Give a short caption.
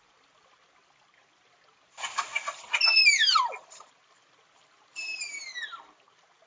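Tapir calling.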